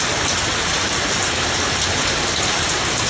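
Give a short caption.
Steady rain falling on hard surfaces and plants: an even hiss with scattered sharp ticks of single drops landing close by.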